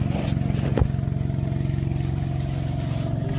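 Small engine-driven water pump running steadily with a fast even pulse, drawing water up out of the well through its suction hose. A single sharp knock about a second in.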